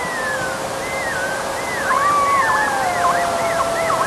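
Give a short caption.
Coyotes howling and yipping in chorus, several voices overlapping in rising and falling howls with quick yips between them.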